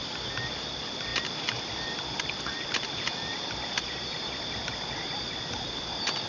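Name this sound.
insects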